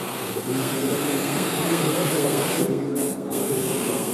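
Airbrush spraying paint, a steady hiss of air that stops briefly twice about three seconds in as the trigger is released.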